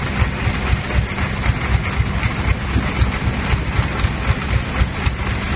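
Sawmill machinery running steadily, with a repeating low throb under an even hiss.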